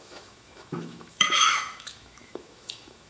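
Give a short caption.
Close-miked chewing and small mouth clicks of someone eating boiled green beans.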